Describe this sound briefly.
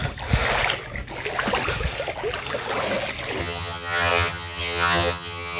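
Water splashing and sloshing in repeated short splashes, over a low rumble of wind on the microphone.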